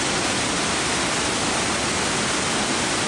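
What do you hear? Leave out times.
Victoria Falls, the Zambezi River's water plunging into the gorge, rushing: a loud, steady, even hiss of falling water that never changes.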